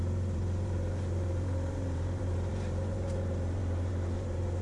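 Small fishing boat's engine running steadily, an even low drone with a steady hum over it.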